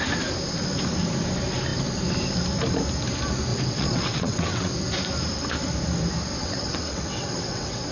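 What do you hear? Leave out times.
Steady high-pitched chirring of insects, with a few light knocks and clicks.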